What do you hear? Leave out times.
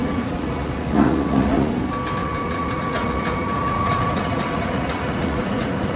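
Auto-tie horizontal hydraulic baler running: a steady motor and hydraulic pump hum.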